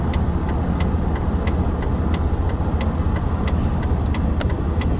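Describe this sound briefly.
Car running.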